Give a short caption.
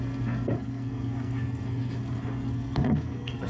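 A steady low hum, with a few handling knocks and clicks.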